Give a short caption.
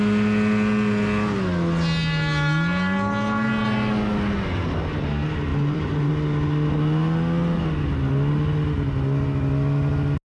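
Polaris snowmobile engine running under varying throttle.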